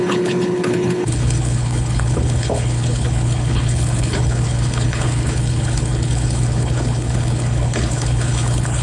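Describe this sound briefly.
Eggs frying in a skillet, sizzling quietly, with a spatula stirring and scraping the pan now and then.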